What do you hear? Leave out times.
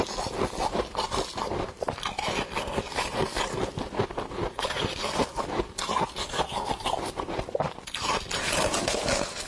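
Close-up crunching as a block of packed freezer frost is bitten and chewed, a dense run of crisp crackles with louder crunches now and then.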